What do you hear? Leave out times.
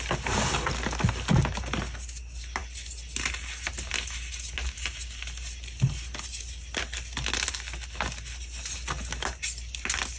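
Fingers crushing and crumbling dyed gym chalk blocks into powder: dry crunches and crackles at an uneven pace, with a few louder snaps as bigger chunks break.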